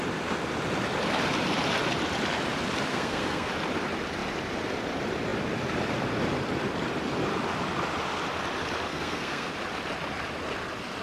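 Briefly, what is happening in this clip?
Sea surf washing against a rocky shore.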